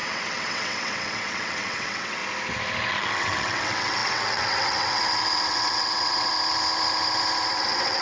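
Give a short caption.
Landa VNG4-3000 gas-fired hot-water pressure washer running.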